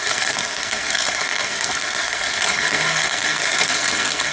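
Stick (MMA) welding arc burning steadily as the electrode is dragged along a plate to run a bead: a continuous crackling sizzle.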